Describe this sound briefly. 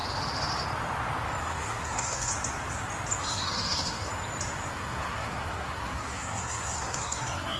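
Woodland birds singing.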